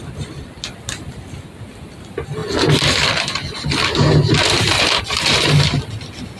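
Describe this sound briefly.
Plastic piping bag crinkling and rustling in the hand as spackle is squeezed out through the tip, in irregular bursts with a few sharp clicks.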